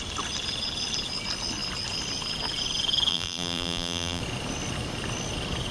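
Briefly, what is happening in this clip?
Night insects chirping in a steady rhythm.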